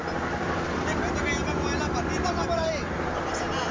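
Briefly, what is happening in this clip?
A ferry's engine running steadily.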